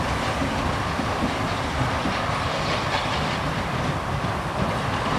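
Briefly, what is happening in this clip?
Steam locomotive working a train away along the line, its exhaust and running noise blending into a steady rush.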